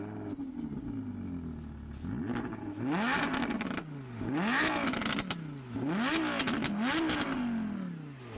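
Audi R8 V10 Plus's 5.2-litre FSI V10 through its Audi Sport exhaust: it fires up with a flare of revs, settles to a lumpy idle, then is blipped repeatedly, the pitch climbing and dropping back with each rev.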